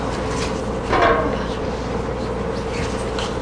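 A steady electrical buzz, with a knock about half a second in and a few lighter taps as an apple and a pear are set down on a tabletop.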